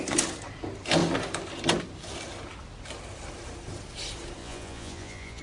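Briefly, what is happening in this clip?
Masking tape being peeled off painted car-bonnet metal by hand: irregular short rips and crinkles as strips pull away and the peeled tape is bunched up.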